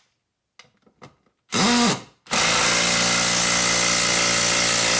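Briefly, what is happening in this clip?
DeWalt DCF801 12V Xtreme compact impact driver running in reverse, backing a 4-inch screw out of a wooden post.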